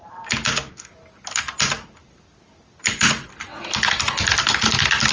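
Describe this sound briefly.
Royal Kludge RK84 mechanical keyboard with clicky blue switches.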